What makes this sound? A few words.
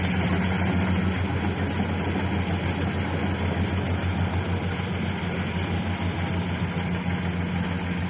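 combine harvester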